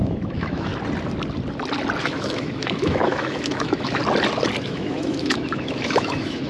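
Kayak paddle strokes: water splashing and dripping off the paddle blades in a run of short splashes, with a louder knock near the end.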